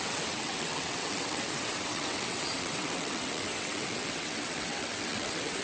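Steady rushing of water cascading over boulders in a rocky stream, an even unbroken roar at constant strength.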